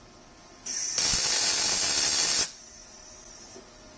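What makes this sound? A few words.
welder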